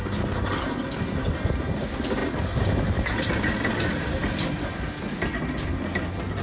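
Steam tank locomotive and its coaches rolling slowly past at the platform. Its wheels click over the rail joints over a steady rumble and hiss.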